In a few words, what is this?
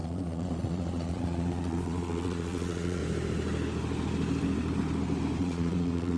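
tractor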